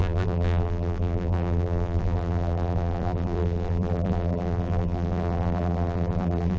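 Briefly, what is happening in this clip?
Drain-cleaning machine running steadily while its line is fed down a clogged drain pipe: a continuous, loud, even motor sound that does not change.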